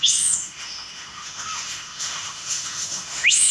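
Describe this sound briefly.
Baby macaque crying. A short rising squeal comes first.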